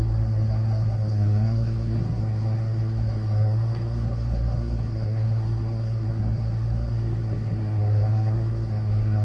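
Diesel engines of a parked farm tractor and backhoe loader idling: a steady, even engine hum with a strong low drone.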